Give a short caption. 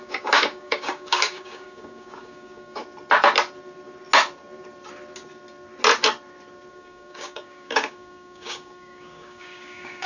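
Wooden boards and hand tools being handled and set down on a plywood workbench: scattered sharp knocks and clatters at irregular intervals, over a faint steady hum.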